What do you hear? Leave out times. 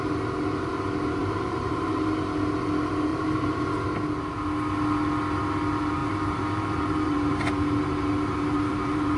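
A motor running steadily with a constant droning hum.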